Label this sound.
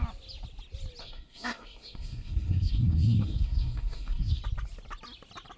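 duckling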